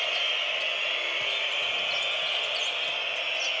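Steady din of a packed basketball arena crowd, with a basketball being dribbled on the hardwood court.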